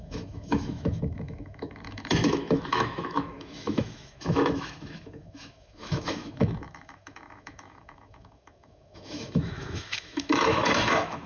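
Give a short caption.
Basin wrench working a tap connector's nut: metal clicking, scraping and knocking in a few short bursts with quiet gaps.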